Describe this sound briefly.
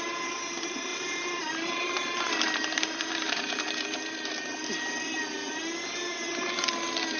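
Electric paper shredder's motor running with a steady whine as paper is fed in.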